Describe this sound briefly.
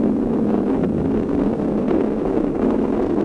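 Loud, steady wind buffeting the microphone of a camera on a moving road bike.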